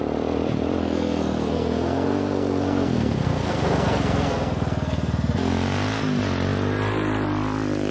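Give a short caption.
Yamaha Raptor 350 quad's single-cylinder four-stroke engine revving hard, its pitch rising and falling again and again as the rider accelerates and lets off along a dirt track.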